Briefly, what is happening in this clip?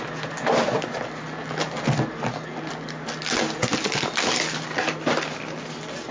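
Trading-card boxes and foil packs being handled: irregular taps and knocks of cardboard with short crinkles of foil wrappers, over a steady low hum.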